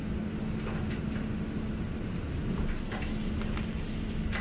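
Cabin of a moving road vehicle driving on a snowy street: steady engine and road rumble with a constant low hum. Light rattles come about a second in and around three seconds in, with a quick cluster of them near the end.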